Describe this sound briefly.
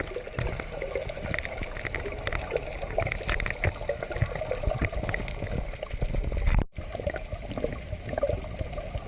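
Water sloshing and gurgling with scattered small knocks.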